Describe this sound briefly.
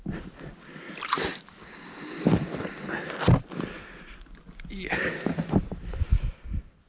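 Snow and ice crunching in uneven stretches.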